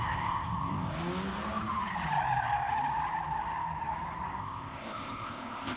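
Polaris Slingshot three-wheeler doing donuts: its rear tyre squeals steadily while the GM 2.4-litre four-cylinder engine revs up and down again and again.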